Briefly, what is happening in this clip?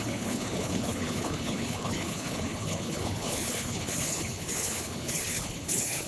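Automatic cutlery feeding and flow-pack packaging machine running.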